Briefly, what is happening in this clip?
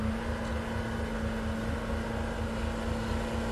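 Heavy trucks' diesel engines droning steadily as they labour up a steep, rough climb.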